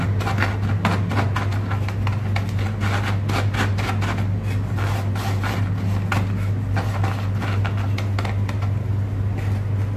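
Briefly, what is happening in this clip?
Fried beignets rolled and pressed by hand in a plate of granulated sugar.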